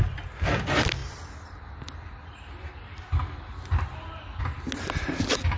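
Scattered footsteps and light knocks, about half a dozen spread over a few seconds, from someone walking around inside a small wooden cabin frame, with handling rumble on the microphone.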